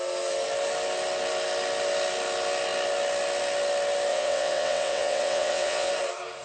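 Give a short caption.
Steam whistle of the Mogiana No. 761 steam locomotive blowing one long blast.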